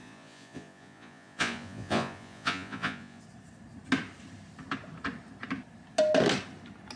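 Light knocks and clicks as eggs are set into the plastic rack of an electric egg cooker, then a louder clunk about six seconds in as its plastic lid goes on.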